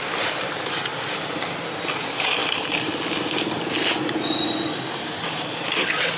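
Steady outdoor background hiss with a few soft rustles, and brief thin high-pitched whistles in the second half, with one very high whistle held for the last second or so.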